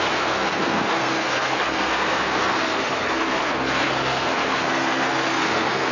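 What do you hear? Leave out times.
A small motorboat underway: its engine runs steadily under a constant rush of water splashing past the hull and wind on the microphone.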